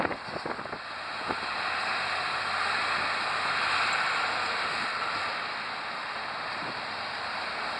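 Road traffic passing on a busy multi-lane street, a steady rush of cars that swells and eases off a little. A few sharp knocks come in the first second or so.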